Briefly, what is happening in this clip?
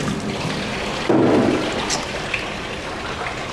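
Water running from a tap into a sink.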